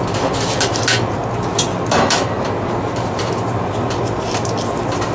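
Hands working heater wiring and plastic connectors against a sheet-metal drain pan: scattered light clicks and rustles, with a louder clatter about two seconds in, over a steady low hum.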